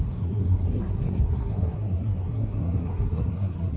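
Steady low road rumble of a moving vehicle, heard from inside the cabin.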